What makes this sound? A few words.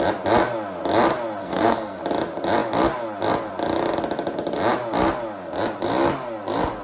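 chainsaw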